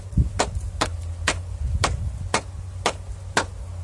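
A pair of sneakers knocked together sole against sole, a sharp clap about twice a second in an even rhythm.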